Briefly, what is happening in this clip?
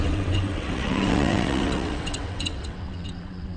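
A road vehicle passing by.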